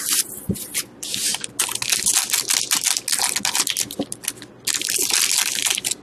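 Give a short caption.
Foil trading-card pack wrappers crinkling and tearing in irregular bursts as Panini Certified hockey packs are cut open with scissors and handled.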